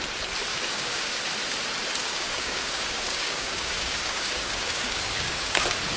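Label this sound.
waterfall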